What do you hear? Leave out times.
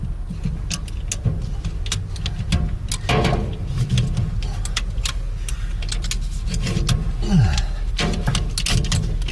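Irregular metallic clicks and clanks of a ratchet tie-down strap being worked by hand and released, over a steady low rumble.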